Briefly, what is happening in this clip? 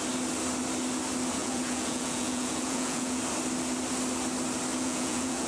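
Muni light rail vehicle's steady low hum and running noise while standing at a signal.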